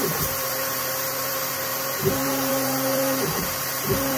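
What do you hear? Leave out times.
The axis drive motors of a DIY CNC mill moving a diode laser head over plywood.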